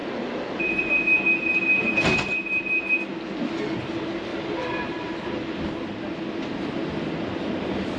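Train carriage running with a steady hum. A high steady beep sounds for about two and a half seconds from about half a second in, with a sharp knock partway through it.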